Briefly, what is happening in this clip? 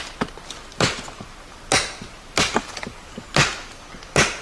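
Wood being chopped with a hand tool.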